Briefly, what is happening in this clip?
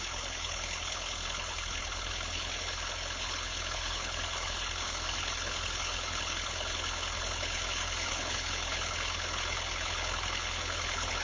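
Belarus MTZ-50 tractor's four-cylinder diesel engine running steadily under load while pulling a ring roller, growing slowly louder.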